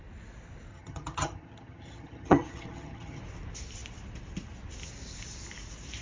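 Plastic plunger mooncake mould knocking on the baking tray as it presses out a mooncake: a few light clicks, then one sharp knock about two and a half seconds in. Later a soft rustle of plastic food-prep gloves rubbing in flour.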